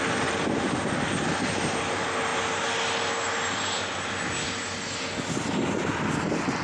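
Vehicle engines driving by on a road: a steady loud drone with a high whine that stops about five seconds in.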